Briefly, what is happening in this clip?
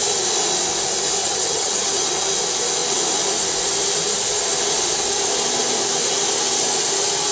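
Bandsaw mill sawing lengthwise through a silver maple log: a steady hiss of the blade in the wood over a steady machine hum.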